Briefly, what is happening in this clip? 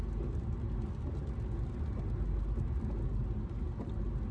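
Steady low road noise inside a car's cabin at freeway speed: tyres on wet pavement with the engine running underneath.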